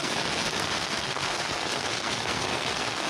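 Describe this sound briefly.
Heavy rain pouring onto the tent fabric, heard from inside the tent.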